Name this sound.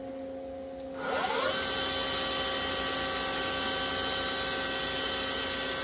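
lathe spindle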